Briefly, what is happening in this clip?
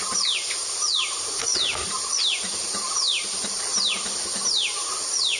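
A forest animal calling over and over.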